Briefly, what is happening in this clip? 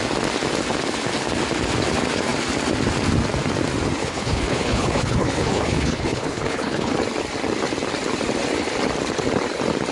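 Heavy rain falling steadily, countless drops striking the ground and nearby surfaces in a dense, even hiss.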